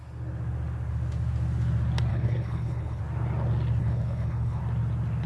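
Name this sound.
vehicle engine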